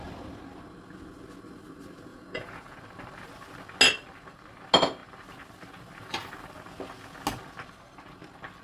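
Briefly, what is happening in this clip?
Glass lid and metal ladle clinking against a glass cooking pot as simmering kimchi stew is stirred and ladled, over a faint steady bubbling.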